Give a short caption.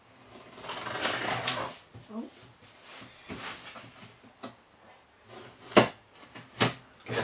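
A cardboard shipping box being worked open by hand: scraping and rustling of cardboard and packing tape.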